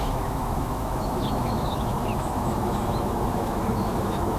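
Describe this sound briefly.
Steady low rush of wind on the microphone, with a few short bird chirps scattered through it.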